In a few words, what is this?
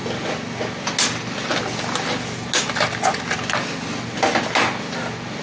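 hand tools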